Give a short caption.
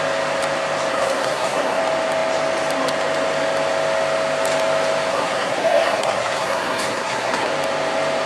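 Steady machine whir with a constant humming tone, unchanging throughout, and a few faint ticks.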